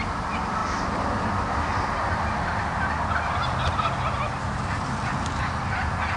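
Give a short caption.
A flock of wild turkeys calling, with gobbles and many short, rapid notes overlapping.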